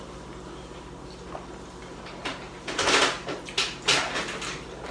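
A few short, breathy puffs of air from a person blowing out hard through an open mouth, starting about halfway in, as if to ease the burn of extremely spicy noodles.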